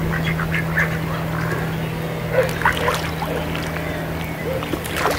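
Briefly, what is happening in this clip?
Ducks quacking: scattered short calls, some close together, with pauses between them.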